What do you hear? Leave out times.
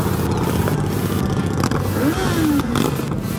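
Yamaha XJ6's inline-four engine running steadily at low road speed.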